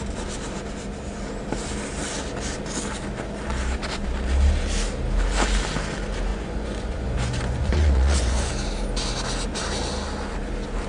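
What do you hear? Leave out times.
A sheet of stickers handled close to the microphone: fingers scraping and rubbing over the paper, with a few sharp clicks and taps, over a faint steady hum.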